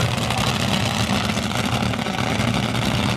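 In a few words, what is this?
dragster engine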